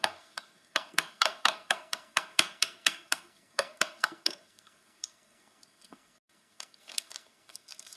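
A spoon clinking against the side of a glass bowl while stirring a thick sour cream sauce, about five quick clicks a second, stopping about four and a half seconds in.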